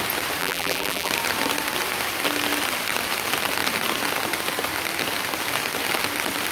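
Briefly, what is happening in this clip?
Steady rain falling on a flat concrete rooftop, a dense even patter of countless individual drops.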